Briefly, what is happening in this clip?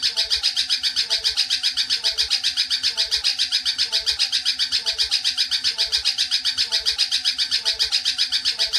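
Long-tailed shrike (cendet) singing a fast, buzzy chatter copied from tree sparrows.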